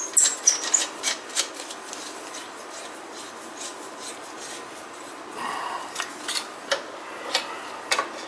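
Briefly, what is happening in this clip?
Irregular metallic clicks, clinks and scraping from hand tools and fittings being worked on a gas conversion burner, coming in short clusters over a steady faint hiss.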